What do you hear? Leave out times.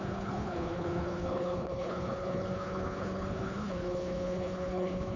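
50cc two-stroke dirt bike engine with a Doppler Vortex cylinder kit accelerating hard through the gears, its pitch climbing in each gear and dropping at each upshift, about six shifts in all.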